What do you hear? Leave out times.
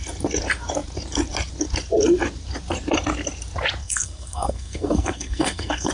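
A person chewing and crunching food, with irregular crisp crunches throughout.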